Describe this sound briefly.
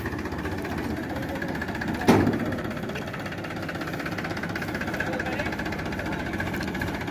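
Powertrac Euro 50 tractor's diesel engine running steadily, with two sharp knocks.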